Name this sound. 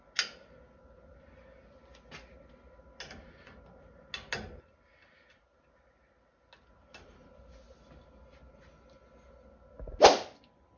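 power feed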